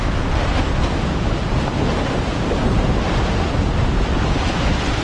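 Steady wind noise on the microphone over water rushing along the hull of a Farr 280 racing yacht sailing at about nine knots.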